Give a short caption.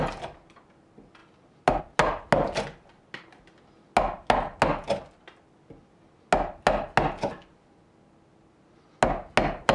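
A mallet striking a wide semicircular gouge into raw birch. The blows come in quick runs of about four to six, with short pauses between, as the gouge chops out the hollow of a wooden cup.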